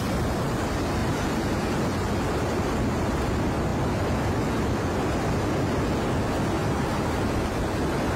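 Loud, steady cyclone wind blowing and buffeting the microphone.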